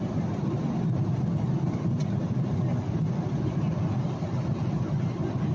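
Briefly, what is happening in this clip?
Steady low rumble inside an airliner's passenger cabin in cruise flight: the constant drone of engine and airflow noise.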